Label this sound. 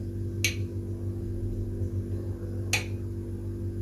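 baking tray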